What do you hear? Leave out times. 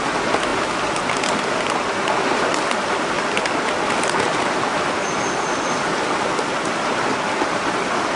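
Clear mountain stream flowing over a pebble bed, a steady rush of water.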